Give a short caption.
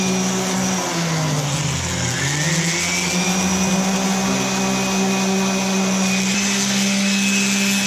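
DeWalt random orbital sander running steadily while sanding the face of a scroll-sawn wooden sign.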